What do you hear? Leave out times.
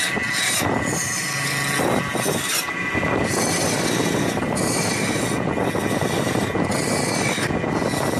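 A gouge cutting into a wooden vase blank spinning on a wood lathe.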